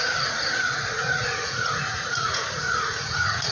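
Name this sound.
bird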